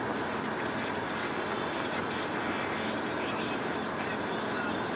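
Steady engine and tyre noise heard inside a van's cab cruising at motorway speed.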